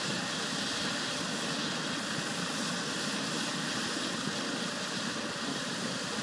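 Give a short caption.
Helicopter on the pad with its turbine engine and rotor running.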